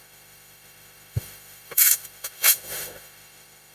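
Hands handling and pinning bamboo rayon knit fabric: quiet at first, then two short, sharp scratchy rustles about half a second apart, a couple of seconds in.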